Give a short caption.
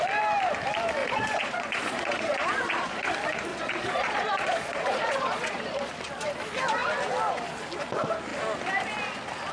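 Chatter of a crowd of walkers passing on a paved street.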